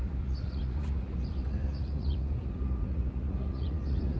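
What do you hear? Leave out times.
Small birds chirping again and again over a steady low outdoor rumble.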